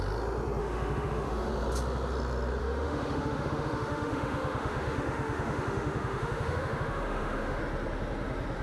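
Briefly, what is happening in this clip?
Motorcycle engine running as the bike is ridden, a steady fast pulsing under road and wind noise, its low pitch shifting a few times.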